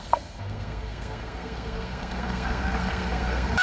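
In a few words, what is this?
rooster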